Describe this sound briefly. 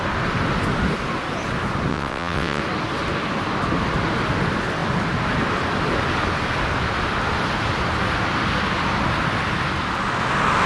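Jet airliner engines.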